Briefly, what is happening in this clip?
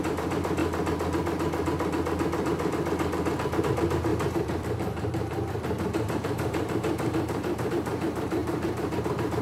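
CNY portable embroidery machine stitching a test design: a steady rapid needle chatter as the hoop carriage steps the fabric under the needle.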